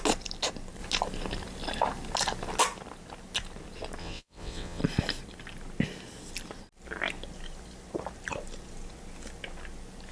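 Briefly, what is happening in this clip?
Close-miked eating of a pig-foot boil: crunchy bites and chewing, with sharp clicks scattered irregularly.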